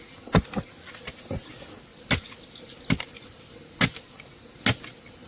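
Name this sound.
chopping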